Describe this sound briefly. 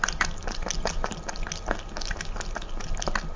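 A cat lapping water from a drinking glass, close-miked.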